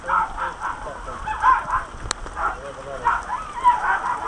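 Indistinct, muffled voices of people talking in short stretches, with one sharp click a little over two seconds in.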